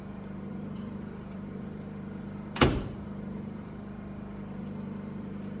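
A car's glove box door is shut once with a sharp clack about two and a half seconds in, over a steady low electrical hum.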